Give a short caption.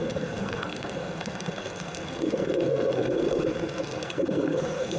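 Scuba diver breathing through a regulator underwater.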